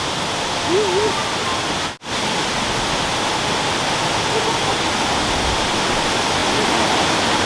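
Steady rushing of falling water, an even hiss. It cuts out for an instant about two seconds in, then carries on unchanged.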